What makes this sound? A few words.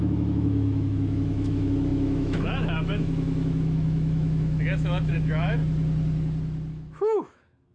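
truck engine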